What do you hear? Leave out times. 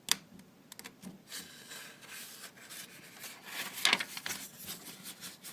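Paper pages of an instruction booklet rustling and crinkling as a hand presses them flat and turns a page.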